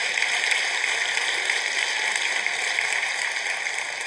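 A large congregation applauding softly, many scattered claps blending into a steady patter that tapers off near the end.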